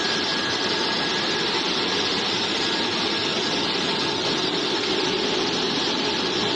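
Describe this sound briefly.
Potato chip production line machinery running steadily: motors and mesh conveyor belts giving a continuous dense noise with faint steady hum tones, unchanging throughout.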